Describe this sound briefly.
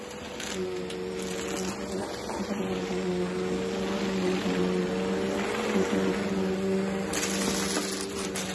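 Bissell upright vacuum cleaner running on a rug. The motor hums steadily, its pitch wavering slightly as it is pushed back and forth.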